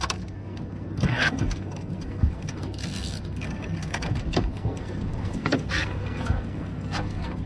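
Boat engine running with a steady low hum under wind and water noise, with a few scattered light clicks and knocks.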